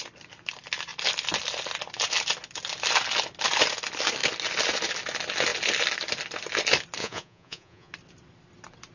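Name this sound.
plastic bag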